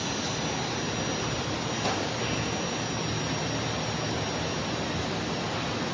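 Steady rushing machine noise of a running PUR profile-wrapping line, with a faint high whine throughout and one light click about one and a half seconds in.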